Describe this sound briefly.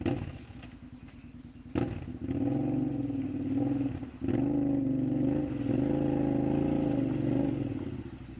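Kawasaki Brute Force 750 ATV's V-twin engine with a Muzzy aftermarket exhaust, revved up and down over and over as the quad churns through a muddy creek, with a few sharp knocks and clatters.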